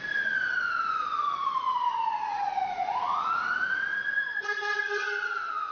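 Emergency vehicle siren sounding a slow wail: each cycle rises quickly, holds briefly, then falls slowly over about three seconds, and a new cycle starts about two and a half seconds in. A short steady tone sounds over it about four and a half seconds in.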